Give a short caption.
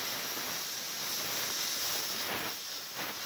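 Oxy-fuel gas welding torch flame hissing steadily while filler rod is melted onto a small steel part.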